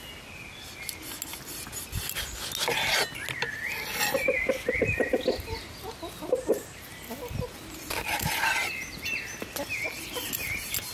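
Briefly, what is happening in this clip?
Chickens clucking, with small birds chirping.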